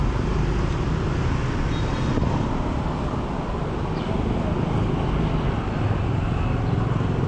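Steady city street traffic noise: the hum of passing motor vehicles with no single event standing out.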